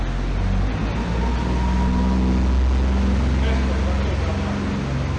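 Small boat's motor running with a deep, steady drone inside a sea cave, swelling a little louder midway, with voices underneath.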